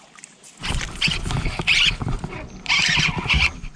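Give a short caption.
A hooked fish thrashing and splashing in irregular bursts as it fights the line.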